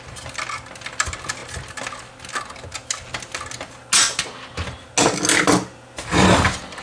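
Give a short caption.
Irregular plastic and sheet-metal clicks, clacks and knocks as the Sony TC-WE435 cassette deck's front panel is handled and fitted back onto its chassis, with a few louder knocks scattered through.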